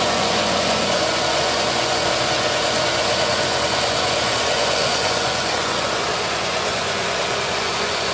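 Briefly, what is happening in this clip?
Car engine idling steadily under an open hood, with the headlights, blower and other accessories switched on as electrical load on the alternator.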